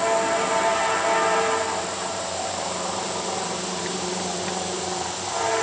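Air horn of an approaching CSX freight locomotive sounding a chord in the distance: one long blast of about two seconds near the start, then another long blast beginning near the end, the usual warning for the grade crossing.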